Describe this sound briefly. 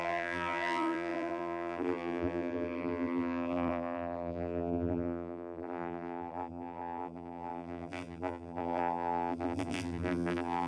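Suzuki Hayabusa's inline-four engine held in a slow wheelie, its pitch climbing and falling again and again as the throttle is worked.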